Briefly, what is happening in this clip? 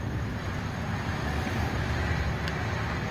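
Steady low rumble of distant road traffic, with a few faint ticks.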